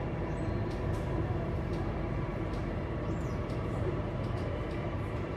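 Alstom Metropolis C830C metro train heard from inside the car while running: a steady rumble of wheels on rail with a steady motor whine, and a few faint high ticks and squeaks.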